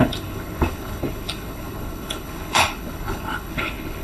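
Eating at a table: scattered light clicks of a fork against a plate of fries, with chewing, and one sharp clack a little past halfway.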